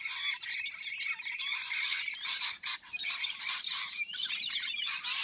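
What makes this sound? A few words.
lorikeet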